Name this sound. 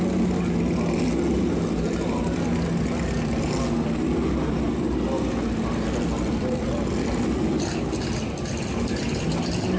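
race car engine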